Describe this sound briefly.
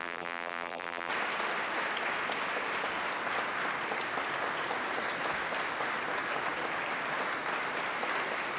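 Large concert audience applauding steadily and at length in a cathedral, right after a choral piece ends.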